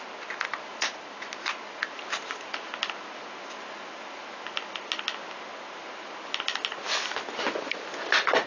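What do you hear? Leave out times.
Scattered sharp plastic clicks and taps as a spinning-butterfly cat toy is handled.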